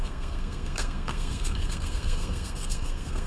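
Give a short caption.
Baseball trading cards being flipped through by hand, one card sliding off the stack after another in a quick, continuous run of soft scrapes and clicks, with a few louder clicks now and then.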